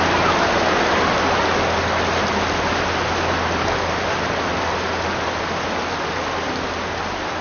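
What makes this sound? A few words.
water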